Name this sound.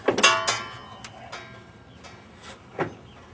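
wrench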